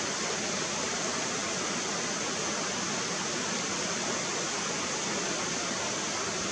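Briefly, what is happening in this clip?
Stream water rushing over rocks: a steady, unchanging rush with a bright hiss.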